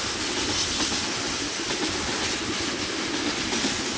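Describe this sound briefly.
Intermodal freight train of container flat wagons rolling past, a steady loud rumble with the wheels clicking over the rail joints.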